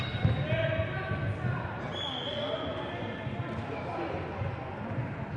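Indoor kids' football game in a reverberant sports hall: children's voices calling and shouting over the thud of a ball being kicked and bouncing on the wooden floor, with two brief high squeaks.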